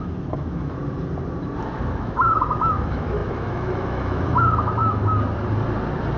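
A local Indonesian zebra dove (perkutut) cooing: three short phrases of quick stuttering notes, about two seconds apart, over a low background rumble.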